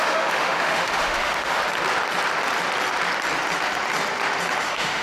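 Audience applauding, steady dense clapping.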